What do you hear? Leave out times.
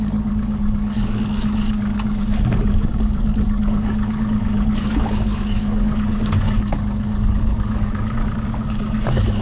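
Fishing boat's engine running steadily with a constant hum, under wind and water noise.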